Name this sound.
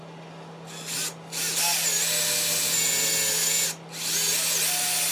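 cordless drill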